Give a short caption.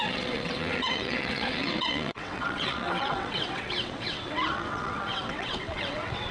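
A chorus of wetland birds calling: many short, repeated calls overlapping.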